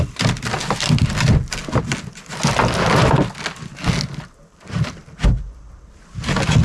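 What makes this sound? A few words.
wooden boards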